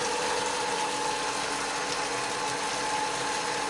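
Water pouring from a pipe and splashing into a concrete pond as it fills, over the steady hum of an electric water pump.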